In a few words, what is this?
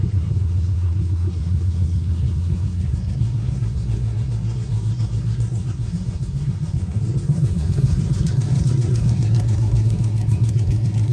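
car engine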